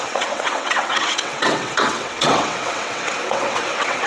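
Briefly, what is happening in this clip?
Metal ladle and spatula clanking and scraping against a wok while stir-frying noodles.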